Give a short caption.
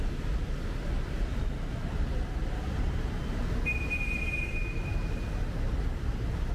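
City street traffic, a steady low rumble of passing vehicles.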